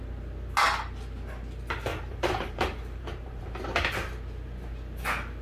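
Blender jar handled and set down onto its base on the counter: one sharp knock about half a second in, then several lighter clunks and clatters. The blender motor is not running.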